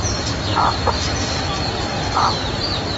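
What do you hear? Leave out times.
Hen clucking in short, spaced calls, with a few small high chick peeps, over a low steady rumble and a thin steady high whine. The hen is crouched over her chicks with a cobra close by, so these are likely warning clucks.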